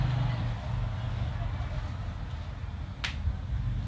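One sharp skin slap about three seconds in, from barefoot shadowboxing as she practices high blocks, over a steady low hum.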